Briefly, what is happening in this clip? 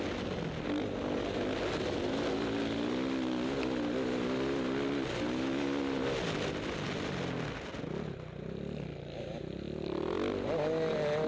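Off-road motorcycle engine heard from on board the bike, its revs rising and falling as the rider works the throttle and gears on a sandy track.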